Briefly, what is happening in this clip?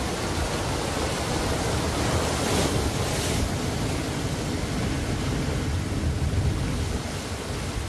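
Ocean surf breaking and washing onto a sandy beach, a steady rush of water with wind buffeting the microphone as a low rumble.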